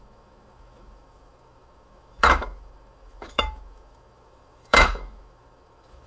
Sound effects > Objects / House appliances
FOODGware-Blue Snowball Microphone, CU Plate, Ceramic, Glass, Set Down, Pick Up Nicholas Judy TDC
A ceramic or glass plate setting down and picking up.
Blue-brand, Blue-Snowball, ceramic, foley, glass, pick-up, plate, set-down